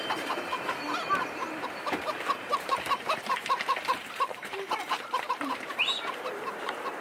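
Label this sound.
chicken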